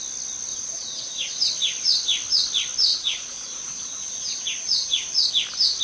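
A songbird singing two phrases of repeated falling whistled notes, about two notes a second, over a steady high-pitched hum of outdoor ambience.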